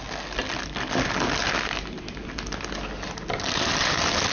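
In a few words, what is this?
plastic packaging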